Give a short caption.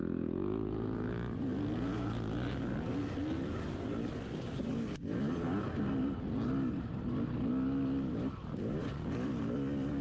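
Dirt bike engine heard from the bike itself under hard throttle in an off-road race, its pitch constantly rising and falling as the rider accelerates and backs off.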